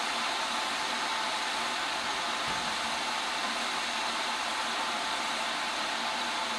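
Steady hiss of steam escaping from a standing SR Schools class 4-4-0 steam locomotive, No. 926 Repton.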